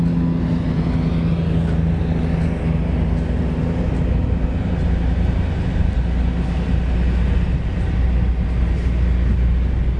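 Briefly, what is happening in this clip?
Steady low wind rumble on the microphone of a moving bicycle.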